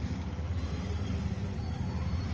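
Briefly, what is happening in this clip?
Auto-rickshaw's small engine running steadily as it drives, heard from inside the passenger cabin.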